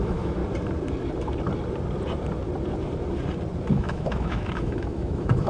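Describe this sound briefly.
Motorboat engine running with a steady low rumble, with a few short knocks scattered through.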